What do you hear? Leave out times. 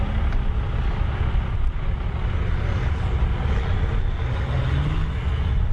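1997 Dodge Ram 2500's 5.9-litre Cummins inline-six turbodiesel running under load through straight exhaust stacks, its pitch rising and falling as the truck works through shallow water and wet sand, with the tyres churning and splashing.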